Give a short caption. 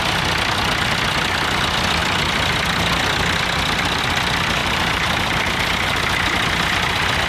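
Vintage tractor engines running steadily while pulling ploughs.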